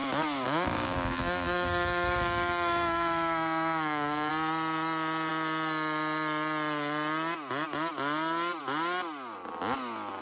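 Homelite XL76 two-stroke chainsaw revved a few times, then held at full throttle while cutting through a log, its pitch dipping slightly under load. Near the end the throttle is blipped a few times and let off, the engine dropping back toward idle.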